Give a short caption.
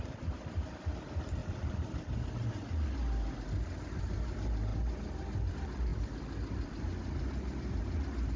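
A VW Tiguan 2.0 TDI four-cylinder diesel engine idling steadily.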